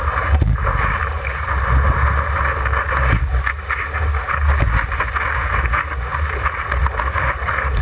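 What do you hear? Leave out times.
Wind rumbling on the microphone of a GoPro mounted on the nose of a surfboard riding a wave, with a loud, uneven low rumble and a hiss of rushing water and spray.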